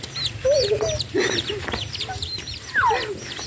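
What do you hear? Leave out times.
Chickens clucking: many short calls that rise and fall in pitch, one after another.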